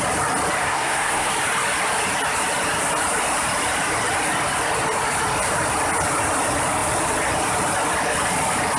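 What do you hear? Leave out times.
Dry coffee cherry hulling machine running steadily while it hulls dried cherries: a loud, dense mechanical rattle with a steady hum underneath.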